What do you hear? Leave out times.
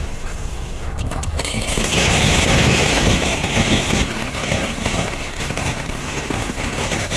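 Red Star Silver Pine ground fountain, a small category F1 firework, hissing as its fuse and first sparks catch.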